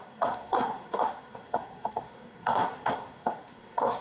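Steel spoon knocking and scraping against a cut-glass bowl while mixing shrimp into a thick masala and cornflour coating. About a dozen short clinks come at roughly three a second, some in quick pairs.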